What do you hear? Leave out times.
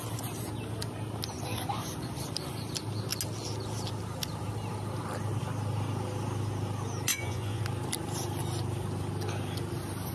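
Eating sounds: a hand working food on a plate and light clicks of the meal.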